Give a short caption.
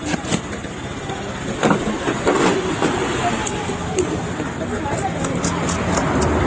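Knife scraping scales off a large fish and knocking on a wooden chopping block, over street traffic: a vehicle engine running, horns honking and voices in the background.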